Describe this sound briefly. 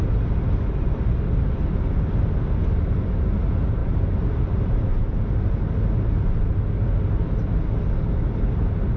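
Car driving at a steady pace: an even low rumble of tyre and engine noise that doesn't change.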